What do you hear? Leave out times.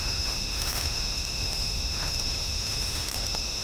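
A chorus of crickets, a steady high-pitched chirring.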